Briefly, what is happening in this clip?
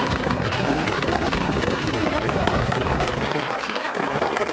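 Motorcycle on the move at road speed.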